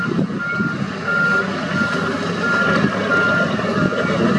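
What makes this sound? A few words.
reversing alarm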